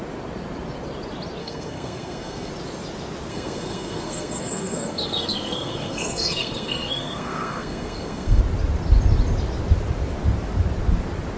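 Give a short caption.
Steady background noise with scattered bird chirps and calls.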